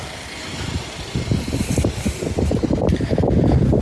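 Low wind rumble and irregular knocks of handling noise on a phone microphone, growing louder from about one and a half seconds in. Under them the power liftgate of a 2019 Chevrolet Blazer is opening, and a faint steady tone ends just after the start.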